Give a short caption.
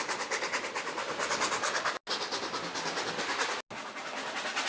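Narrow gauge steam locomotive working hard up a grade, its exhaust chuffing in a strong even beat, heard from a passenger car along with the cars rolling and clicking on the rails.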